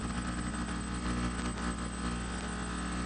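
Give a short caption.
Hexcopter's electric motors and propellers humming steadily in flight, a blend of several fixed low tones.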